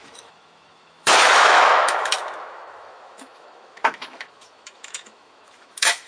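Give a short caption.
Sharp metallic clicks and clacks of a break-action 12 gauge shotgun being handled at its action.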